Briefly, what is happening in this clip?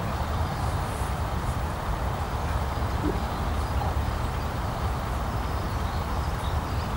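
Steady outdoor ambient noise with faint, scattered high ticks and chirps.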